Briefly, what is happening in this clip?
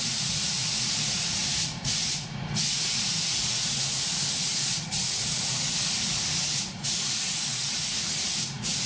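Pneumatic paint spray gun spraying clear coat onto plastic car moldings: a steady loud hiss of air and paint, broken about a dozen times by brief gaps as the trigger is let off between passes. A low hum runs underneath.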